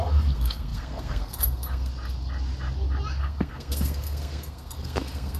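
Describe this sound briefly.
Dogs playing.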